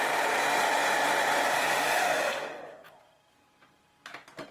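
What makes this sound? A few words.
hair dryer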